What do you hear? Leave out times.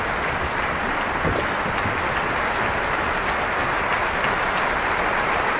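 Audience applauding.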